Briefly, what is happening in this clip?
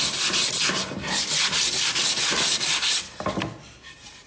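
Sandpaper wrapped around a block, rubbed back and forth by hand over a round wooden board in fast, even strokes.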